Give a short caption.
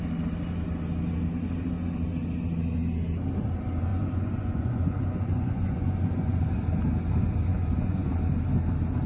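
Hyundai HX210S hydraulic excavator's diesel engine running steadily, a constant low drone.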